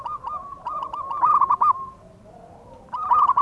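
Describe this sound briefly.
Zebra dove cooing loudly: a series of short, rapidly pulsed trilling coos at one steady pitch, coming in groups with pauses.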